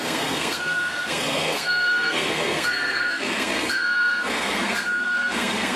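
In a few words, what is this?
reversing alarm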